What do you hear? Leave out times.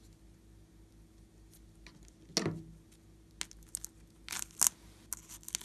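Thin plastic piping bags crinkling and tearing as they are pulled open and peeled off balls of foam-bead floam, in irregular bursts of crackly rustling with a few sharper snaps.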